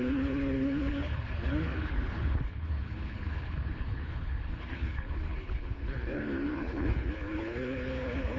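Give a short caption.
Two-stroke motocross engine, a 1985 Honda CR250R single-cylinder 250, running hard under racing load. Its pitch climbs and drops back again and again as the rider works the throttle and gears, over a steady loud roar.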